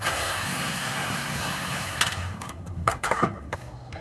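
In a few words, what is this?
cordless screwdriver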